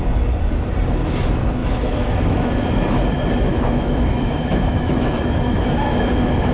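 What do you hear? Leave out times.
A train running past, its wheels clicking over the rail joints above a steady rumble.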